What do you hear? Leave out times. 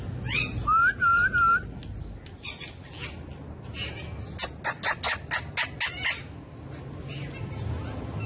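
Indian ringneck parakeets calling.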